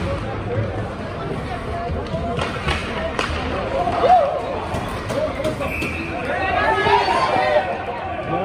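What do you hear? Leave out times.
Ice hockey game in an arena: sharp clacks of sticks and puck on the ice and boards.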